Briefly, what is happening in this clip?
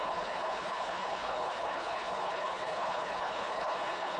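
Steady whirring of a disco lighting effects projector's cooling fan and motor, with a constant whine over it.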